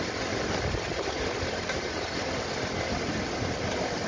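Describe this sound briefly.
A steady low mechanical rumble with a hiss over it, like a motor running nearby, and a few faint ticks.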